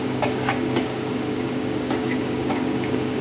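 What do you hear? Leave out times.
Clicks and scrapes of metal on metal as thick paste is scraped out of a stainless steel bowl into a roasting pan.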